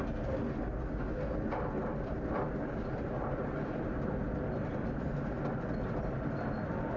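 A Prague tram running along its rails, a steady rumble of wheels and running gear, with a few short clicks from the track.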